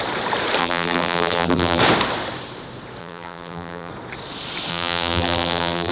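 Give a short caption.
Ocean surf.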